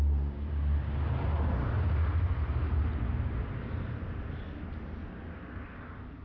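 A vehicle passing by: a broad rushing noise that swells over the first two seconds and then slowly fades away.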